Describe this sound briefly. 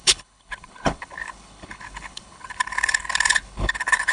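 A power drill with a gold-coloured bit bores into a small metal ring held in a bench vise.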